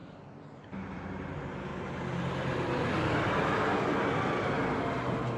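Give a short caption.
Heavy tri-axle dump truck driving past close by.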